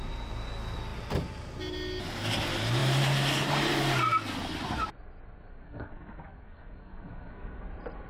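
A vehicle engine revs up and falls back again, with a brief horn-like toot just before. About five seconds in the sound changes abruptly to a quieter, duller low rumble.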